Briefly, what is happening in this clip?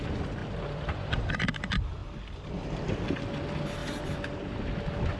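Small fishing boat's outboard motor running at trolling speed under wind and sea noise.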